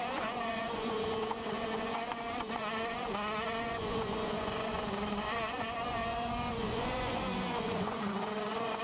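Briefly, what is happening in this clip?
TM KZ10 125cc two-stroke shifter kart engine heard onboard at racing speed, its pitch climbing again and again and falling off between climbs as the kart accelerates and slows through the street circuit's corners.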